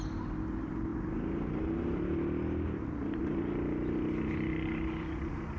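A motor engine running, its pitch rising and falling, loudest around two to three seconds in.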